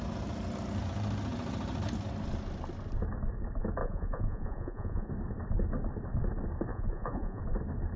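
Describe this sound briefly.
A motor-driven soil sifter running.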